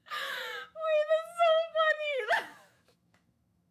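A woman's high-pitched vocal reaction: a short breathy shriek, then a long wavering high squeal that drops off in a falling note about two and a half seconds in.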